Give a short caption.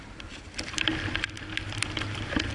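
Choppy sea sloshing and slapping against a Hobie Revolution 11 kayak hull, with scattered sharp knocks and clicks.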